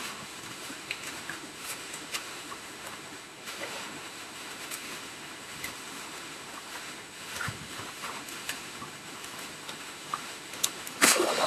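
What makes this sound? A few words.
water splash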